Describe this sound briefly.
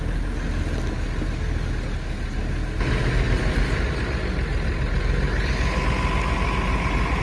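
A large forklift's engine idling steadily with a low hum.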